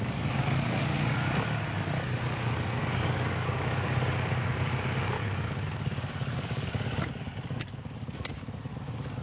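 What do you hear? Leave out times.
Several enduro dirt bike engines running and revving as the bikes ride past one after another.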